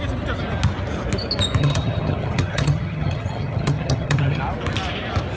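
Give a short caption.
Several basketballs bouncing on a hardwood court.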